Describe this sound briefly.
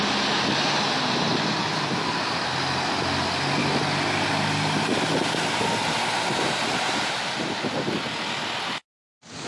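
City buses' diesel engines running as they turn and pass along the street, over steady road-traffic noise.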